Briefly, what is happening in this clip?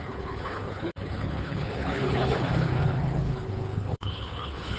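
Street ambience: steady road traffic with voices in the background. It drops out briefly several times where the footage is cut.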